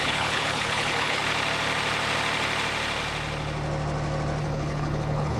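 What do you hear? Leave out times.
Wood-Mizer LT40 portable sawmill running on its diesel engine while the band-saw head cuts along a cant.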